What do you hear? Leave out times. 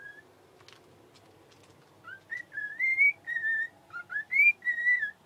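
Cockatiel singing.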